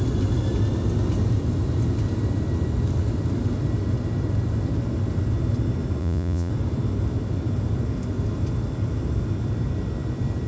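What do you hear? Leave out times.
Boeing 737 jet engines heard from inside the cabin. They whine steadily at low power.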